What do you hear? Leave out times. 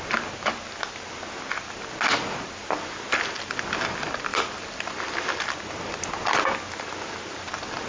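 Plastic and cardboard retail packaging of an aluminium disc guard being opened by hand. It makes irregular crackling and clicking.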